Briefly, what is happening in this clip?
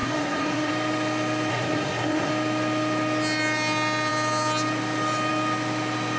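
A stationary woodworking machine runs with a steady motor whine.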